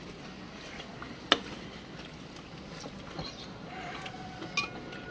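Metal spoon and fork clinking against ceramic bowls while eating soup: one sharp clink about a second in and a smaller one near the end, over a steady background hum. A faint steady tone runs through the last second or two.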